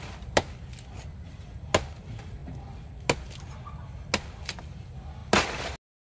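Machete chopping through thick grass stalks: about six sharp chops, roughly one a second, the last a longer slash. Just after it the sound cuts out completely for half a second.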